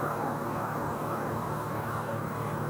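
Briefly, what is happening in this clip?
Steady low hum of a distant motor over outdoor background noise.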